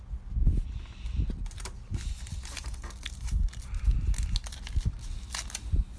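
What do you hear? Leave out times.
Handling noise from sorting through trading cards: irregular dull knocks and bumps with sharp clicks and crackles.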